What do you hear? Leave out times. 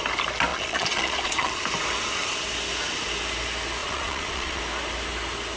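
A fizzy drink poured from a plastic bottle over ice cubes in a glass.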